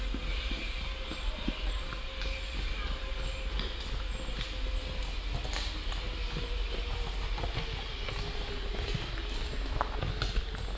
vianden, adventurepark, indian forest
Walking in the forest. Following a strange sound that is effected by people that glide downhill though the trees attached on steel ropes. Finally meeting a group of three horse riders that pass by. A generator noise in the distance.
Vianden, Abenteuerpark, Indian Forest
Spaziergang im Wald. Einem sonderbaren Geräusch folgend, das von Menschen verursacht wird, die an Stahlseilen abwärts durch die Bäume gleiten. Schließlich eine Begegnung mit drei Reitern. Das Gräusch eines Genrators in der Ferne.
Vianden, parc d'aventure, forêt indienne
Marche en forêt. À la suite d’un son étrange fait par des gens qui glissent en descendant à travers les arbres attachés à des cordes métalliques. Enfin, rencontre avec un groupe de trois cavaliers qui passent. Le bruit d’un générateur dans le lointain
Project - Klangraum Our - topographic field recordings, sound objects and social ambiences
Vianden, Luxembourg